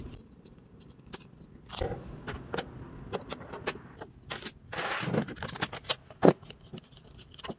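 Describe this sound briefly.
Hand work on a small model car: scattered clicks, taps and short scrapes of small parts being handled, at irregular intervals.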